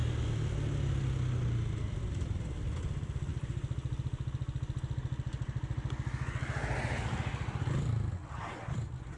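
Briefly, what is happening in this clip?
Romet K125's 125cc single-cylinder engine from the rider's seat, with wind noise.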